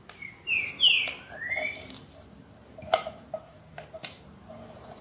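A bird gives three short chirps about a second in. Later come a few light clicks and knocks from a silicone spatula scraping brigadeiro out of a metal pan into a glass dish.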